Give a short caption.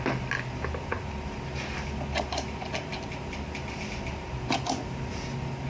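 Footswitches on a MIDI foot controller clicking as they are pressed by finger, in irregular pairs and short runs of clicks, over a faint steady hum.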